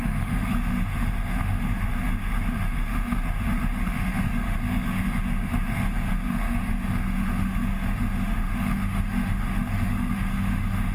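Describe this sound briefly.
Flex-wing microlight trike's engine and pusher propeller running at a steady cruise setting, a constant drone with air noise and no change in pitch.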